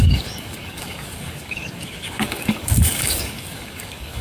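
Hands working a cast net with its weight chain: soft rustling and a few light clicks, with a low thump at the start and another about three seconds in. Small birds chirp faintly in the background.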